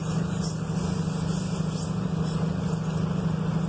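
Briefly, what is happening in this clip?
Mercedes-Benz bus diesel engine running at a steady, unchanging note, heard from inside the passenger cabin.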